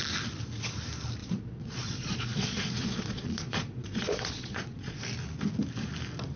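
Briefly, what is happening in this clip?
Hands squishing and kneading fluffy slime into crumbled styrofoam pieces.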